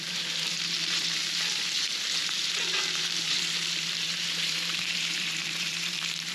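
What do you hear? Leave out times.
Burger patties sizzling on a wire grill grate directly over charcoal: a steady crackling hiss with scattered small pops and clicks.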